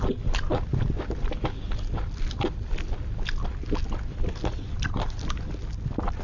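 Close-miked chewing and crunching of food in the mouth: irregular crisp crunches, about two a second.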